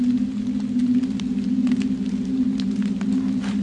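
A steady low hum, with faint scattered ticks over it.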